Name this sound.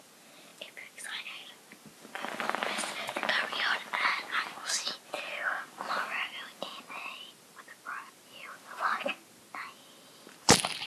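whisper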